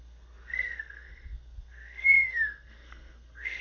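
A person whistling three notes, each a single pitch that glides, with breath audible around the tone. The first note lasts about a second and dips, the second rises and falls and is the loudest, and the third is short, near the end.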